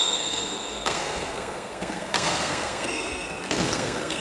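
Floorball play on a sports-hall floor. It opens with a loud high squeak about a second long, followed by a few sharp knocks roughly a second apart. Short high squeaks of shoes on the wooden floor come near the end.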